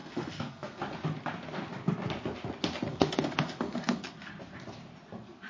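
Small dogs in dog shoes climbing carpeted stairs: a quick, irregular run of soft knocks and taps from their shod feet, busiest in the middle and thinning out near the end.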